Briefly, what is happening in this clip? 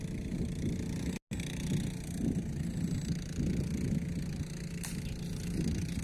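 Steady low rumbling noise.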